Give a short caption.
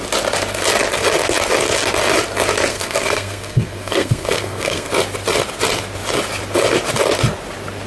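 Fingertips scratching and rubbing a fluffy sponge microphone cover, right against the mic.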